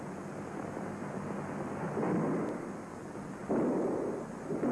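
Heavy, steady hiss and rumble of an old 1950s film soundtrack, dull and cut off in the highs, with a few muffled swells rising out of it.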